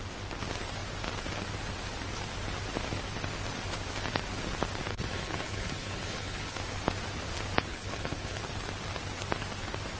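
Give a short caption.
Old-film or record crackle effect: a steady hiss with scattered clicks and pops and a faint low hum.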